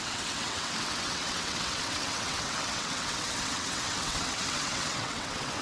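Small waterfall, water falling in a steady, even rush.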